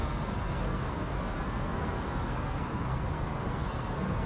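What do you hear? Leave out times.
Steady road traffic noise from passing cars, with engines and tyres running on the street.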